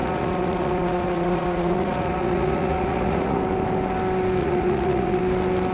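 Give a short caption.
Carson Cessna 182 RC model plane's motor and propeller heard from a camera on the plane in flight: a steady drone that shifts slightly in pitch a few times.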